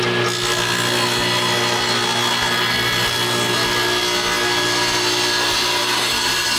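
Table saw running, its blade cutting through a cedar board, over the steady hum of the saw's motor. The cutting noise grows stronger about half a second in.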